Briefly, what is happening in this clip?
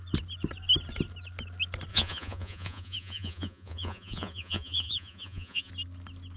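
A brood of baby chicks peeping continuously, many short high-pitched peeps overlapping, with frequent small taps and a steady low hum underneath.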